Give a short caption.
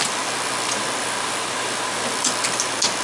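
Light, sharp taps of a plastic stylus on a pen-display screen, about a dozen clicks coming irregularly in small clusters, over quiet room tone.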